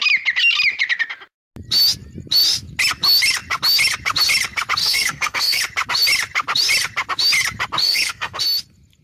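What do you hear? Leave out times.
Francolin calling.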